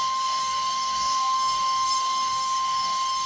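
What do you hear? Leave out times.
Weather alert radio receiving a NOAA Weather Radio alert.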